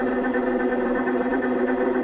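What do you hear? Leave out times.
Electric vibration-therapy (mechanotherapy) apparatus running steadily, shaking the patient lying on it, with a constant buzzing motor hum.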